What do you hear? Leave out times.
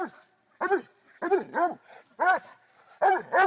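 A dog barking repeatedly at a trapped raccoon.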